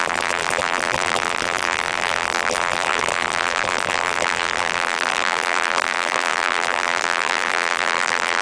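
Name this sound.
applause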